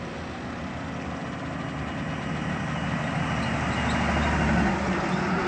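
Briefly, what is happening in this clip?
Heavy diesel tractor-trailer trucks passing close by one after another, their engines droning steadily.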